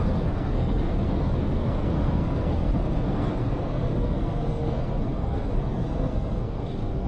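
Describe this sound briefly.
Steady engine and road noise heard from inside a moving vehicle's cab, a loud continuous low rumble without a clear crash or impact.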